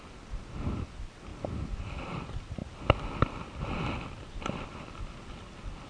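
Handling noise: rustling of clothing and dry grass while fishing line is worked by hand. About halfway through come two sharp clicks, then a lighter one, as a small clear plastic bait container is picked up and its lid handled.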